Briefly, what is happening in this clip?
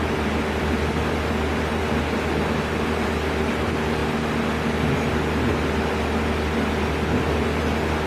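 Steady low machine hum with several level droning tones, such as a fan or air-conditioning unit running, unchanging throughout.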